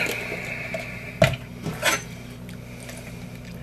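A jar of mayonnaise handled at a table: a few sharp clicks and knocks as the screw lid comes off and is set down, and a table knife scoops into the mayonnaise, over a steady low hum.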